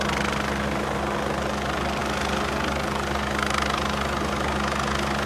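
Helicopter flying overhead, its rotor and engines running steadily with an even, fast rotor beat.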